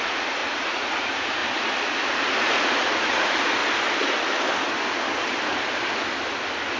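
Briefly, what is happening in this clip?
Small waves breaking and washing up a sandy beach.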